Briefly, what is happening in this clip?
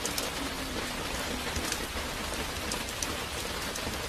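Steady hiss like falling rain.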